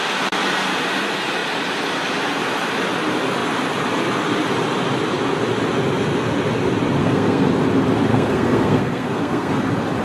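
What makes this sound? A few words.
freight train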